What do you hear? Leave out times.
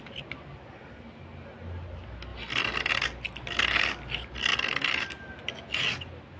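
Slate pencil being scraped with a metal blade in a series of short scraping strokes.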